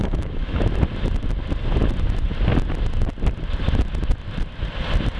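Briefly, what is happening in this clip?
Mack E6 11-litre inline-six diesel of a 1988 Mack R688ST running steadily at idle, heard loud and close.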